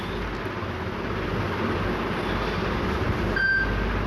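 Steady, even background hiss with no clear source. A short, faint high tone sounds about three and a half seconds in.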